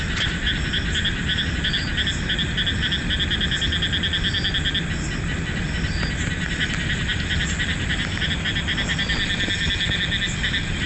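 Night chorus of frogs calling: fast pulsed trills that run for a few seconds at a time, over short higher notes repeated about twice a second.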